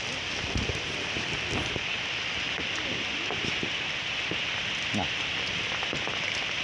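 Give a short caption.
Steady rain falling on wet ground and stone, with scattered nearby drops tapping sharply.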